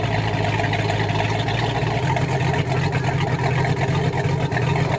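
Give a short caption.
Speedboat engine idling steadily, its twin exhaust outlets at the waterline spilling cooling water.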